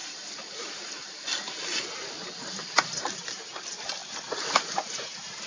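An African elephant feeding close by: grass being torn and chewed, with sharp crisp snaps and crunches scattered through, the loudest about two and a half and four and a half seconds in. Short high chirps sound faintly in the background.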